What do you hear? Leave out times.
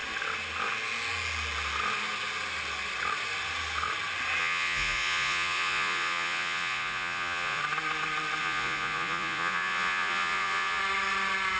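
Onboard sound of a GRC RR super mini moto's small engine at race pace.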